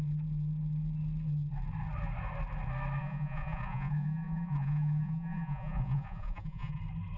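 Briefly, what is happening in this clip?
A car engine heard from inside the cabin, revving up and down repeatedly as the car is drifted.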